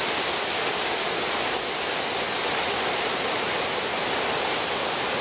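Waterfall: water pouring steadily over a low spillway into a pool, a continuous, even rush.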